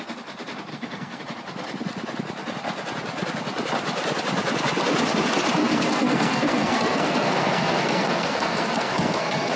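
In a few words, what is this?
steam train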